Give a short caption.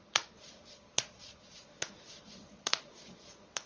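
Human knuckles cracking.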